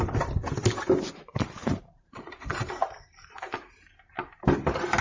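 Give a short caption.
Key turning in a Bajaj Pulsar 150's seat lock and the seat being worked loose: irregular clicks, knocks and scraping.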